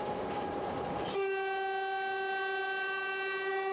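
Diesel locomotive horn heard from inside the cab: one steady blast starting about one and a half seconds in, held for nearly three seconds, then cut off sharply, over the rumble of the moving locomotive.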